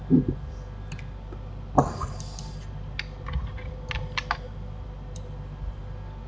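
Computer keyboard keystrokes: scattered single clicks, with a quick run of several about two and a half to four seconds in. There is a short low thud near the start and a sharper knock about one and a half seconds in, over a steady low hum.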